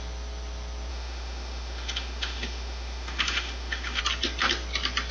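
Computer keyboard typing: a few scattered keystrokes, then quicker runs of key clicks from about halfway through, over a faint steady low hum.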